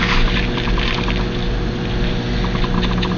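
Gloved hands patting and pressing dry coconut fiber onto wet silicone: faint scattered soft taps and rustling over a steady low electrical hum.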